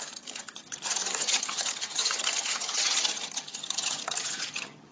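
Baking paper crinkling and crackling in fits as it is peeled back from a sheet of crisp, freshly baked lentil chips, dying away shortly before the end.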